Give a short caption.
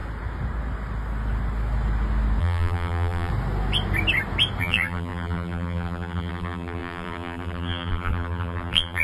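Red-whiskered bulbul singing.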